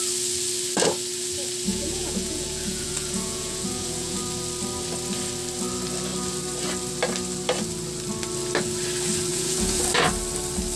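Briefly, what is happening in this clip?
Chopped ginger and onion sizzling in hot oil in a wok, with a steady hiss, stirred with a wooden spatula that knocks sharply against the pan a few times.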